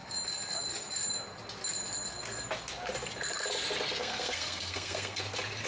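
High, bell-like ringing in a quick run of short bursts, stopping a little before three and a half seconds in, followed by a brief rustle and clatter.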